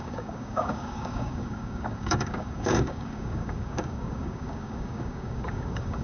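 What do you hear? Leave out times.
Knocks and clatters of fishing gear, a landing net and rod, handled against a small aluminum fishing boat: about half a dozen sharp knocks.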